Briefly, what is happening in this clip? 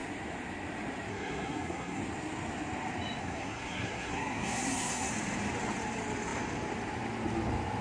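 R46 subway train pulling into the station and braking to a stop: a low rumble of wheels on rail growing louder as the cars come alongside.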